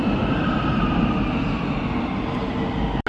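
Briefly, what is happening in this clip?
Warsaw Metro train pulling out of an underground station, its running rumble fading as it goes into the tunnel, with a thin high whine gliding down in pitch.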